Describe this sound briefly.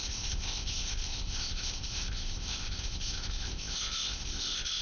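Steel knife blade (a Masamoto) scraping back and forth over a wet Naniwa Professional (Chosera) 600-grit whetstone in fast, steady sharpening strokes.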